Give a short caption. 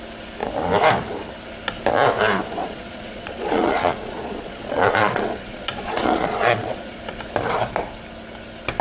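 A utensil stirring and mixing mashed potatoes in a nonstick saucepan, with irregular scrapes and soft knocks against the pot.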